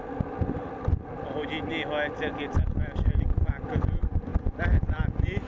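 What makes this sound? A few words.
wind noise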